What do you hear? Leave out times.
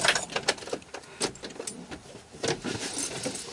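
Rapid clicking and rattling inside a vehicle driving slowly along a rough dirt road.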